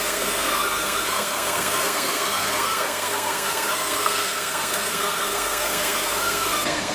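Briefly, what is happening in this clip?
Steady hiss and hum of running factory machinery, even in level, with no distinct knocks or clanks.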